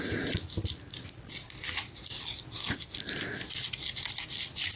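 Thin foil candy wrapper on a Hershey's dark chocolate being peeled open by hand: faint, irregular crinkling and small crackles.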